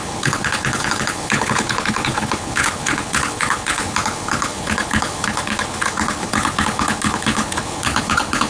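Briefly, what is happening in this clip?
Keychron K6 68-key mechanical keyboard with Gateron red linear switches being typed on.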